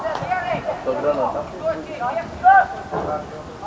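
Voices calling out and talking at a football match, not made out as words, with one louder call a little under three seconds in.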